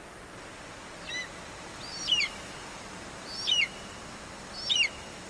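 White-tailed eagle calling: a faint call about a second in, then three short, sharp calls about a second and a half apart, each dropping in pitch, over a steady hiss.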